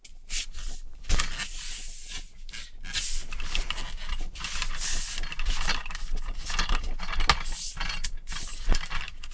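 Handling noise from a Neewer NW-088 aluminium boom pole, heard through the microphone on its end: hands gripping and twisting the pole's sections and plastic collars send continuous scraping and rubbing with many knocks and clicks straight down the pole. It starts about half a second in and is loud, a sign that the pole transmits handling noise to the mic instead of damping it.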